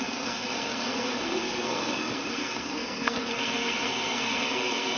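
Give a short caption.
Steady low hum and hiss with no distinct events: room tone.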